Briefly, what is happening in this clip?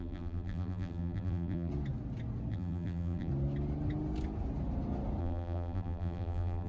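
Delivery van driving on city streets, heard from inside the cab.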